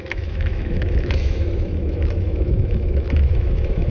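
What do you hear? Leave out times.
Wind buffeting the microphone of a bicycle-mounted camera on a moving road bike: a low rumble that surges in gusts, with scattered small clicks.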